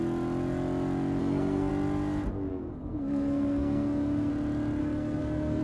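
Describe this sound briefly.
C7 Corvette Stingray's 6.2-litre LT1 V8 accelerating under load with a steadily rising note.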